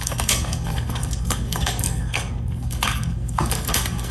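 Small toy objects and their packaging being handled and unpacked, giving light, irregular clicks and taps, a few a second.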